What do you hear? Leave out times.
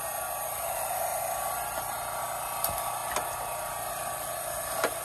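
A steady machine hum, with a few light clicks and knocks from plastic golf-cart trim and parts being handled and wiped.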